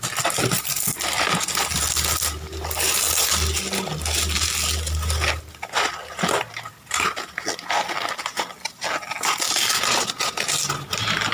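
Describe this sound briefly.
Cardboard instant-noodle box being handled and opened on a plate.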